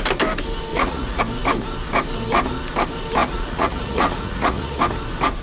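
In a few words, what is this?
printer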